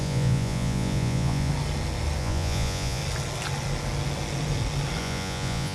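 An engine running steadily, a constant low hum, with a faint click about three and a half seconds in.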